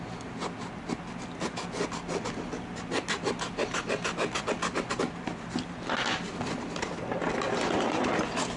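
Hobby knife blade cutting along the seam of a small cardboard box: a rapid run of short, faint scratching strokes, with louder rasps about five and a half and seven and a half seconds in as the card gives and the flap is pulled open.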